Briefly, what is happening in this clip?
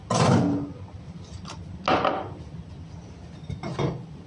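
Kitchen clatter.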